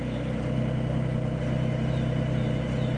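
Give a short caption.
A vehicle engine running at a steady idle, giving a constant low hum that does not rise or fall.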